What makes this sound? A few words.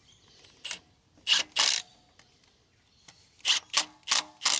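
impact wrench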